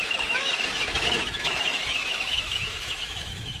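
Two Traxxas RC cars, a Slash and a Rustler, racing off the start line: the steady, wavering high whine of their electric motors and gearing, with a low rumble underneath from about half a second in.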